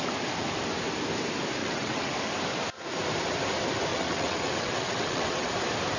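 Steady rush of water falling at a waterfall, briefly cutting out about three seconds in.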